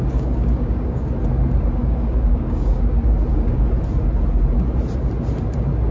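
Laptop keyboard keys tapped in short irregular runs, faint against a steady low rumble.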